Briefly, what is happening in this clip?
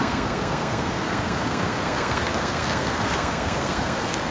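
Ocean surf breaking and washing up a sandy beach: a steady rush of water.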